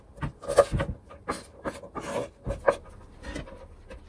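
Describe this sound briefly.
Kitchen knife chopping on a wooden cutting board.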